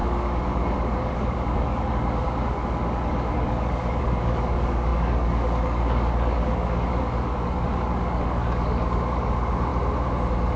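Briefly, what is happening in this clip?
Heavy diesel engine of a mobile crane truck running steadily under load, driving the crane as it lifts a bus.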